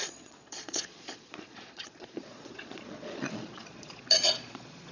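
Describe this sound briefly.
A metal spoon clinking and scraping against a bowl of noodle soup while eating, in scattered sharp clicks, a few of them ringing briefly.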